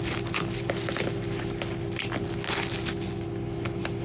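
Several sharp crinkles and clicks as a sealed cardboard trading-card box is handled and turned over in the hands, over a steady low hum.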